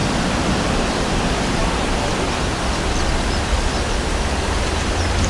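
Steady, distant low rumble of the Kawasaki P-1's four turbofan engines as the patrol aircraft climbs away after takeoff.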